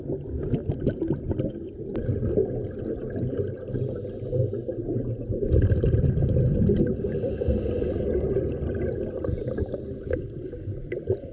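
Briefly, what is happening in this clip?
Scuba diver breathing through a regulator underwater: long bubbling exhalations with quieter gaps between, heard through an underwater camera.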